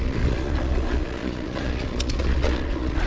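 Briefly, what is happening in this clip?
Mountain bike being ridden over a trail: a steady rumble with frequent rattles and knocks throughout.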